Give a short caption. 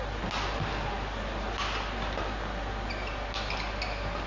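Badminton rackets striking a shuttlecock in a fast doubles rally.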